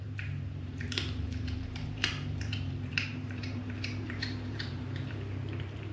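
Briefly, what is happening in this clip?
Cat chewing a mouse.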